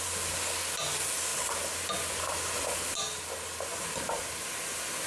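Chopped vegetables sizzling in oil in a copper pot as a spoon stirs them, with small scraping ticks and two sharp clinks of the spoon on the pot, about a second in and about three seconds in.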